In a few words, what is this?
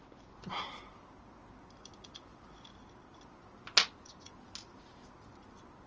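electronics parts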